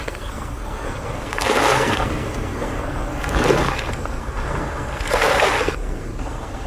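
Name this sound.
waves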